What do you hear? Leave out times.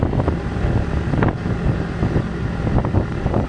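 Kymco Xtown 300i maxi scooter's single-cylinder engine running steadily under load on a steep uphill ride, with wind rushing and buffeting over the microphone.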